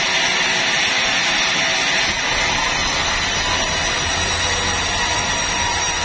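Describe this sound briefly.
Large sawmill band saw cutting lengthwise through a big red meranti log, its blade and motor running steadily with a continuous sawing sound and steady high tones.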